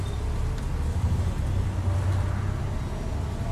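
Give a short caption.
A bus in motion heard from inside: the engine and driveline run with a steady low rumble over road noise, and a whine rises and falls in pitch as the bus speeds up and slows.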